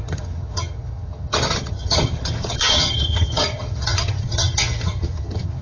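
Metal tent-frame poles clinking and knocking together as they are lifted and carried, with one sharp clang about halfway through that rings briefly. Wind rumbles on the microphone.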